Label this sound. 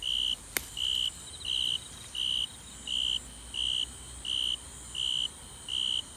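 cricket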